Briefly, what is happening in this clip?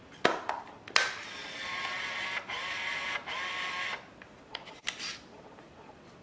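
Small plastic handling clicks as 35mm film is laid into an Olympus mju (Stylus) compact camera.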